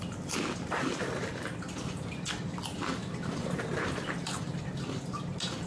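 A person chewing crunchy hot Cheetos and Takis with an open mouth, making irregular crunches and lip smacking.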